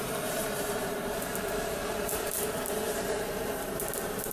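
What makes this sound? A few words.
blowtorch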